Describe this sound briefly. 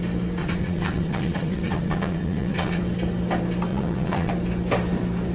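Light, irregular clicks and taps of a metal spoon against a metal pizza pan as olive oil is spread over the cheese, heard over a steady low hum.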